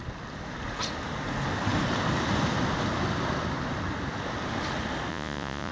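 Sea waves washing against the boulders of a rock breakwater, with one surge swelling about one and a half seconds in and slowly subsiding, and wind on the microphone.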